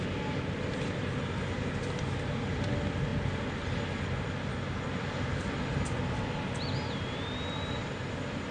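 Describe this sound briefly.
Steady drone of heavy equipment running on a natural gas drilling pad: a low, unbroken hum with several steady tones. A few faint short high whistles come through over it.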